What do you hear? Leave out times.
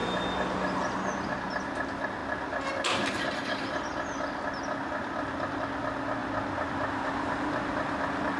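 Heavy truck's diesel engine running steadily at low speed as a low-loader rig moves off.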